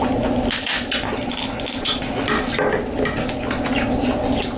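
Mukbang eating sounds from a seafood boil of king crab legs, lobster tail and shrimp: irregular sharp clicks and clinks of shells and dishes being handled, over a steady low hum.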